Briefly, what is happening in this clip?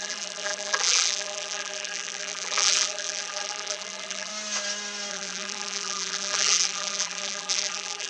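Small brushed quadcopter motor on a radio-controlled fan boat spinning a small air propeller.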